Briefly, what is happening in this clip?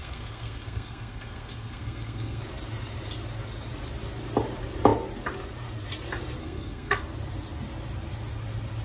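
Fried calabresa sausage slices being scooped out of a pressure cooker with a plastic spatula onto a plate: a faint sizzle of hot fat over a steady low hum, with a few light clinks and scrapes of the spatula.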